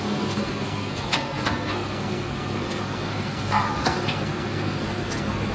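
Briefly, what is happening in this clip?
Pillow bag flow-wrapping machine running as it packs bouillon cubes.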